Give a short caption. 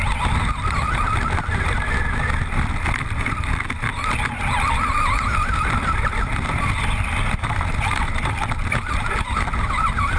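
Onboard sound of a Traxxas Rustler VXL brushless RC truck driving over rough grass: a wavering motor whine that rises and falls with the throttle over a steady rumble and wind buffeting on the camera's microphone.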